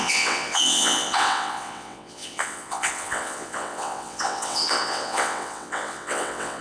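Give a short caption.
Table tennis ball being hit back and forth: rapid, sharp, ringing clicks as the ball strikes the bats and the table. There are two rallies.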